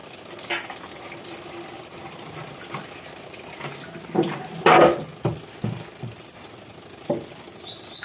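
Thick liquid soap poured from a plastic bag into a plastic bottle, with handling clicks and one sharp knock about five seconds in. Three short, high chirps or squeaks come about two, six and a half and eight seconds in.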